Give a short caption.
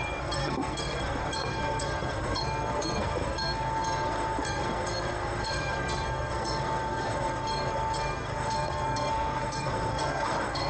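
Level-crossing warning bell of an AŽD 71 signal, a classic mechanical bell, ringing on and on with an even repeated strike while the crossing is closed.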